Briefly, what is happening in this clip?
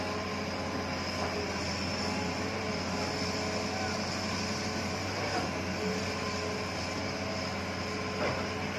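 Hitachi hydraulic excavator's diesel engine running steadily close by, a constant drone with several held tones, broken by a few short knocks.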